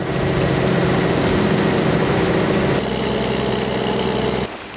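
A fishing boat's engine running at a steady, even drone over the hiss of water along the hull. The sound shifts abruptly about three seconds in and drops away near the end.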